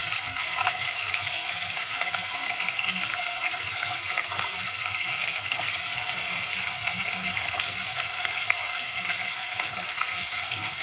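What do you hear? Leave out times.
Chicken pieces deep-frying in hot oil in a small pot, a steady sizzle.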